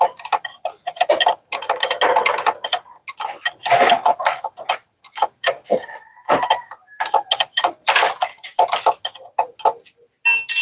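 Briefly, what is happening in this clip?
Metal wrench working a hydraulic line fitting on a Detroit DT12 transmission: many quick, irregular metallic clicks and taps in clusters as the top range-selection line is loosened.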